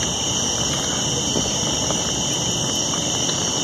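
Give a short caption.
A steady insect chorus: a continuous high shrill at two pitches that holds without a break.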